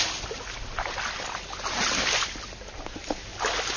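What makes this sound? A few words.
water splashing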